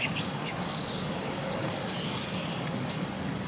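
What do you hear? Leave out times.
Birds chirping.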